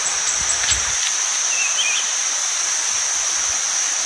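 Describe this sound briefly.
Steady high-pitched insect drone over an even rushing hiss of falling water.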